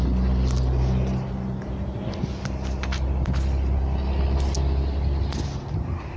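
ChME3 shunting locomotive's six-cylinder diesel engine running with a steady low hum, louder for about the first second and a half and then lower, with a few sharp clicks over it.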